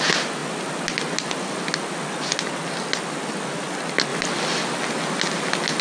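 Wood campfire crackling, with sharp pops at irregular intervals.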